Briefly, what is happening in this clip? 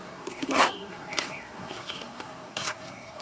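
A trowel scraping and slapping wet render onto the corner of a block wall, in several short, separate strokes.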